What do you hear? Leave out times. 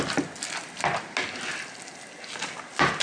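A plastic spatula clicking softly as it mixes seasoned rice in a bowl.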